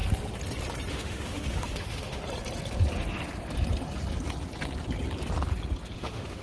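River water lapping and trickling at the shoreline.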